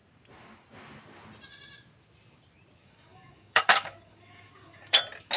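Goat bleating: a short call about three and a half seconds in, and a longer one near the end.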